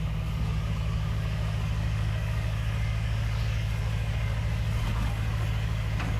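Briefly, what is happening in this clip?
Heavy diesel engine of a construction truck or machine running steadily.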